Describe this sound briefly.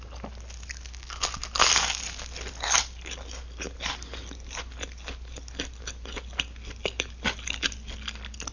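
Close-miked chewing and biting of a grilled broccoli-and-cheese sandwich: crunching toasted crust and many small wet mouth clicks. A few louder breaths through the nose come through now and then, over a steady low hum.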